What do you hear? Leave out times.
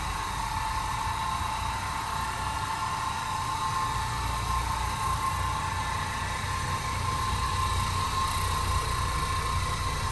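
Oreck Orbiter orbital floor machine running steadily, its brush scrubbing wet tile and grout: a steady motor hum with a constant whine.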